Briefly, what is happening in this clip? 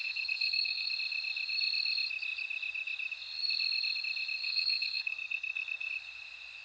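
Bell crickets and other crickets chirping in a layered chorus: one steady pulsed trill underneath.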